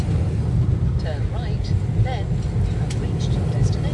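Car interior noise while driving at low speed: a steady low engine and road rumble with no change in pace.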